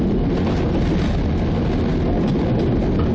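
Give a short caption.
Czech Class 714 diesel locomotive under way, its engine drone and wheel-on-rail noise running steadily, heard close up from the locomotive's side walkway, with faint scattered clicks over it.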